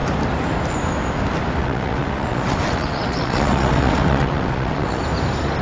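Outdoor countryside ambience: a steady low rushing background with small birds chirping in short, high notes every second or so.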